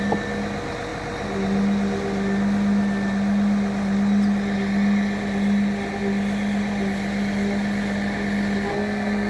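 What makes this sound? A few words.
concrete vibrator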